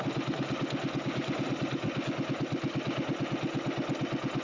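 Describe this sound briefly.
The engine of a motorized outrigger fishing boat running steadily under way, loud and close, with fast, even firing pulses.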